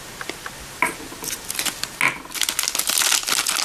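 Clear plastic bag crinkling as small plastic toy tools are handled and pulled out of it, with a few sharp clicks of plastic parts knocking together; the crinkling becomes dense and continuous over the last second and a half.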